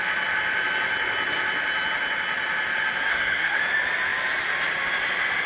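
HO-scale model diesel locomotive's electric motor and gears running with a steady whine that rises slowly in pitch as it rolls along the track, with a few faint clicks.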